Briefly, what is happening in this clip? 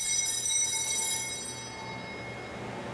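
Altar bells rung at the elevation of the consecrated chalice.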